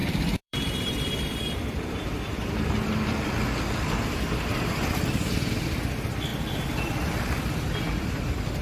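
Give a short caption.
Heavy road-junction traffic: cars, buses, auto-rickshaws and motorbikes passing with their engines running, and a few short horn toots. People's voices can be heard in the background.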